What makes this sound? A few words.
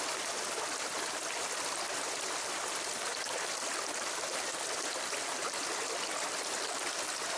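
running water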